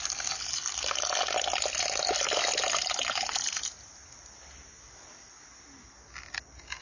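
Water poured in a thin stream into a clay pot of dry red lentils, splashing onto the grains. It grows louder and fuller as the water pools, then stops about three and a half seconds in.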